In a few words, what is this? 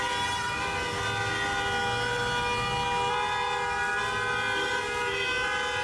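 car horn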